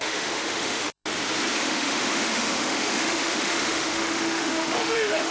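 Hot-air balloon burner firing in a short, loud roar at the start. After a brief cut-out, a steady, loud rushing noise follows, with a constant low drone running under it.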